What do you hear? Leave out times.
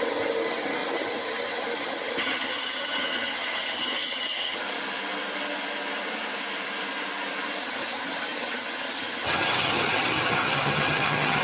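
Belt grinder running with wooden handle scales pressed against the moving belt, a steady sanding noise as the machete handle is shaped. The sound changes abruptly several times as the work shifts between passes.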